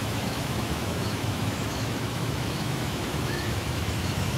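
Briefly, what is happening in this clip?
Steady outdoor background hiss in the woods.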